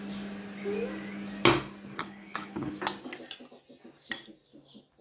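A metal spoon clinking against a dish: several sharp clinks, the loudest about two seconds in. A steady low hum underneath cuts off about halfway.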